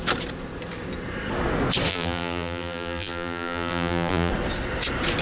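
Scissors snipping through thick faux locs: several sharp cuts, some in quick pairs, over a steady low rumble.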